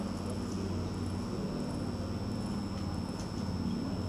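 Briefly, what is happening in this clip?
A steady low mechanical hum filling a large hall.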